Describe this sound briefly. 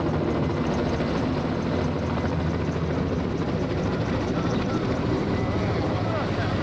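Firefighting helicopter with a slung water bucket flying overhead, its rotor and engine running continuously, mixed with the voices of a crowd.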